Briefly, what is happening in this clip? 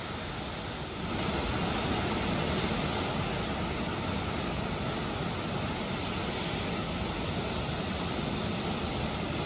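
Rough sea surf breaking and washing continuously onto a sandy beach: a steady, deep rushing noise of rolling waves.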